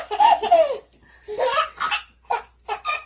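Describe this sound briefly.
Baby belly-laughing in repeated high-pitched bursts, about four fits of laughter with short breaks between them.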